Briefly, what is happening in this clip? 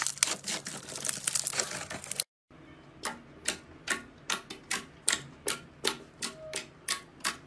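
Hands squishing and kneading slime, in three clips. First comes dense wet squelching and crackling from clear jelly slime. Softer crackling follows from fluffy white slime.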